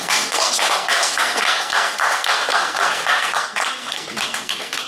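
A small audience applauding, the separate hand claps easy to pick out. It starts suddenly.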